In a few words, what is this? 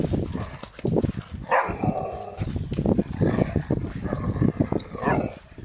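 dog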